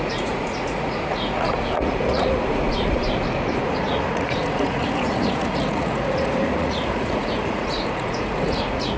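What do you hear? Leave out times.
Small birds chirping steadily, with a few sharp knocks or clinks.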